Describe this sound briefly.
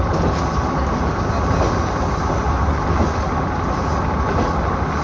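KiHa 66 series diesel railcar running at speed, heard from inside the car.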